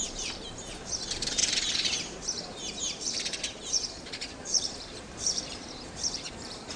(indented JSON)
{
  "title": "The Fortress of Frangokastello, Crete",
  "date": "2019-05-03 12:10:00",
  "description": "at the fortress",
  "latitude": "35.18",
  "longitude": "24.23",
  "altitude": "12",
  "timezone": "Europe/Athens"
}